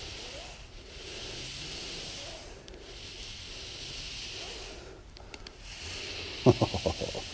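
A rappeller going down a sandstone wall: a hiss that swells and fades in waves of a second or two, then a quick clatter of about six knocks near the end.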